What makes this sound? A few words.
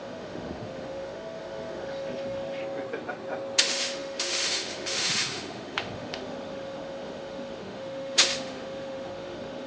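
spray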